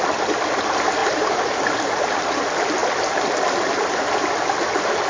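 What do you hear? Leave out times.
Shallow stream rushing and babbling over stones in small riffles.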